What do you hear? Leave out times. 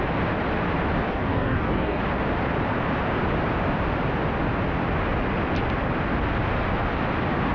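The Cascate del Varone waterfall pouring into its gorge: a loud, steady rush of falling water that does not let up.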